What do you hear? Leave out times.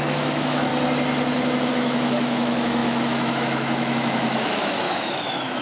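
1995 Mack CH613 tractor's diesel engine running.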